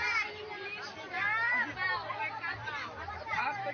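Children's voices, high-pitched shouts and calls in play, one after another.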